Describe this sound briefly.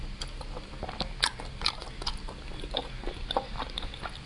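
Close-miked mouth sounds of eating braised pork with chili dip: biting, chewing and sucking, with many short, irregular clicks and smacks.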